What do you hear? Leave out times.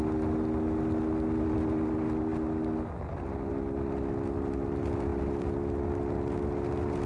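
Honda CG 160 Titan's single-cylinder four-stroke engine pulling hard under acceleration.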